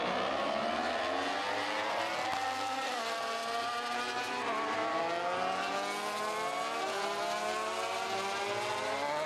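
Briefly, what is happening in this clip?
800 cc four-stroke MotoGP race bikes accelerating out of pit lane onto the track, several engine notes overlapping, each rising and dropping as the riders change gear.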